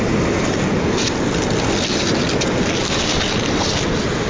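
Steady rush of wind and surf, with several short scraping crunches of digging in sand.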